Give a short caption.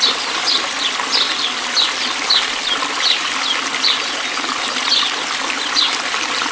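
Flowing river water trickling and running steadily.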